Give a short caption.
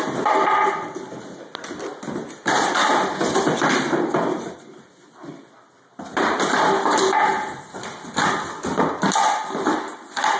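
Rottweiler puppy playing on a hardwood floor: irregular bursts of scuffling and knocking.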